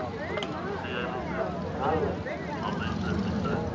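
Several people talking at once, with a steady low rumble underneath from the distant B-52 Stratofortress's jet engines as it flies away.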